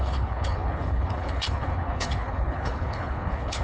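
Metal panels of a folding Onetigris camp stove clicking and clinking as they are slotted together, a few sharp clicks with the strongest about one and a half seconds in and near the end, over a steady low rumble.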